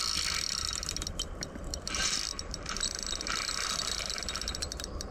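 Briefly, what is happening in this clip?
Spinning reel being cranked in spells while playing a hooked carp.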